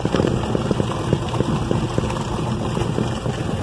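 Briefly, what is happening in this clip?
Philips Walita electric rice cooker boiling and steaming. A few soft clicks come first.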